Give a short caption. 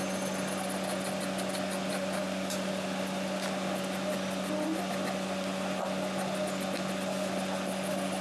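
Graphite pencil strokes scratching faintly on drawing paper, over a steady low electrical hum.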